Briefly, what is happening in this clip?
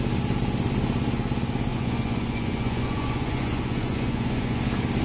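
Bandsaw mill running steadily and loudly as Merkus pine logs are fed through it and sawn into boards.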